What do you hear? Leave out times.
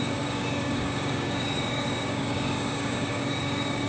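TIG welding arc on a steel tube frame: a steady hiss and hum.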